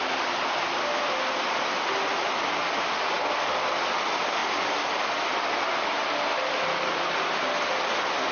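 Steady rushing of a fast-flowing glacial meltwater river, an even roar of water with no breaks.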